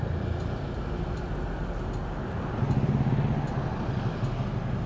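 Street traffic noise with a motor vehicle engine humming nearby, growing louder about three seconds in.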